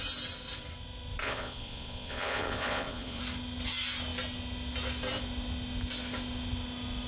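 A string of knocks and clattering scrapes, about seven in all, the loudest at the very start, over a steady electrical hum.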